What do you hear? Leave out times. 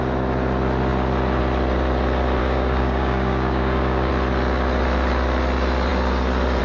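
Powered paraglider's paramotor engine and propeller running steadily in flight.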